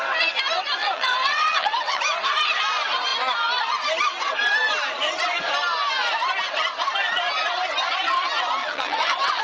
Sec., Zhongshan N. Rd., Zhongshan Dist. - Protest and confrontation
Police are working with protesting students confrontation, Sony ECM-MS907, Sony Hi-MD MZ-RH1